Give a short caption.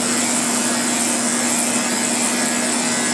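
Corded electric dog-grooming clipper running steadily, its blade cutting through the coat on a dog's legs. It gives a constant hum under a bright hiss.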